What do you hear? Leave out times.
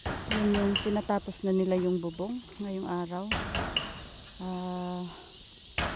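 Steady high-pitched drone of insects, with a few sharp knocks of hammering on the building site and men's voices talking at times.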